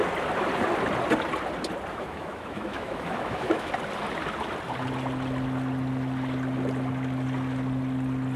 Dover-Folkestone Heritage Coast, Capel le Ferne, Kent, UK - Sea swirling through rocks
This recording was taken from a rock wave-breaker which you can just about see under the surface of the water. The mics were level with the surface of the rocks, so the sounds of the sea are about as loud as the sounds from within the wave-breaker of the water splashing and bubbling.
Again, you can hear the fog horn somewhere at sea in roughly 1 minute intervals.
9 April 2015, 13:26